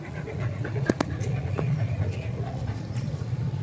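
A dog panting steadily in the heat, with a couple of sharp clicks about a second in.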